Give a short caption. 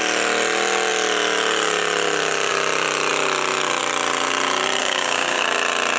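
Super stock garden tractor engine running hard under load as it drags a weight-transfer sled down the pulling track.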